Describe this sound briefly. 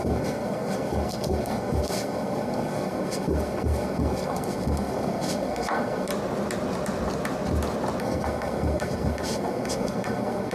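Phillips screwdriver turned by hand, driving a screw through a plastic sliding-door stopper: faint, irregular small clicks and knocks.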